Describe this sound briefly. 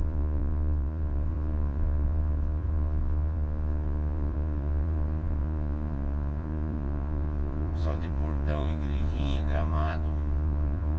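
Steady engine and tyre rumble heard from inside the cabin of a vehicle cruising along a road.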